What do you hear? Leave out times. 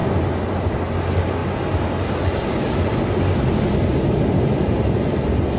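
Ocean waves breaking and washing up on a sandy beach: a continuous rush of surf that swells and eases a little as the breakers come in.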